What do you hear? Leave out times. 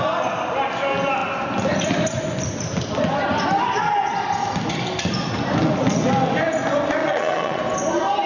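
Futsal ball being kicked and bouncing on a hard sports-hall court, sharp thuds echoing around the hall, with players' voices calling throughout.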